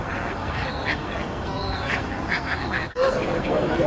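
Birds calling: a run of short, high chirps and gliding calls over a steady low background hiss, then people's voices near the end.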